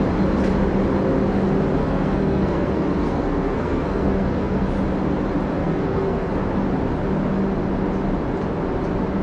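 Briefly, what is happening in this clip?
Steady electrical hum and blower noise from a standing electric passenger train hauled by an HŽ series 1141 locomotive, with a few steady tones in the hum over a low rumble.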